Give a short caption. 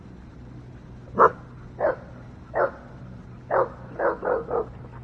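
A dog barking: about a dozen short barks at uneven intervals.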